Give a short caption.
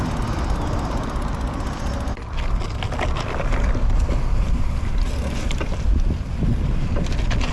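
Mountain bike being ridden, heard from a camera on the rider: a steady low rumble of tyres and wind on the microphone, with scattered clicks and rattles from the bike.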